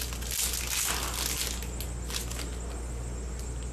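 Foil trading-card pack wrapper crinkling as it is handled and torn open. A few short rustles come in the first two or three seconds, the loudest about a second in, over a steady low electrical hum.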